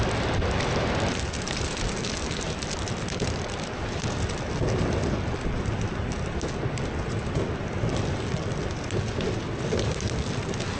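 A freshly lit kindling fire catching, with scattered sharp crackles and snaps over a steady rush of wind.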